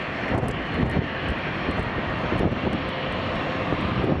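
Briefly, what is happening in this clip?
McDonnell Douglas MD-83 on short final, its two rear-mounted Pratt & Whitney JT8D-219 turbofans running steadily at approach power as it flares low over the runway.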